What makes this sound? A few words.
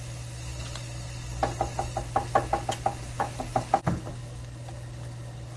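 baking pan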